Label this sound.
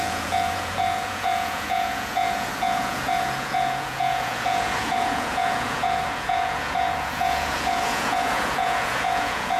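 crossing bell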